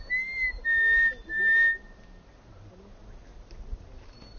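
A woman whistling a short tune by mouth: four clear held notes of about half a second each, the second rising and falling slightly, the others steady, stopping about two seconds in.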